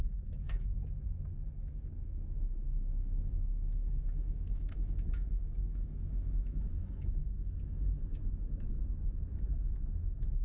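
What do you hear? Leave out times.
Steady low rumble of a car driving slowly along a street, its road and engine noise picked up from the car itself, with a few faint clicks.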